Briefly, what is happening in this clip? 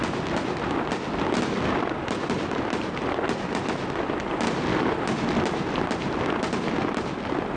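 Fireworks going off without a break.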